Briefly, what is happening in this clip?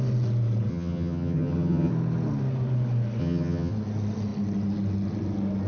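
Lamborghini V12 and V10 supercar engines running at low speed as the cars roll past one after another, several engines overlapping, with repeated throttle blips that make the pitch rise and fall.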